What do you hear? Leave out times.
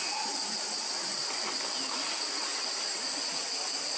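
A steady, high-pitched drone of insects calling in chorus, with a few faint clicks.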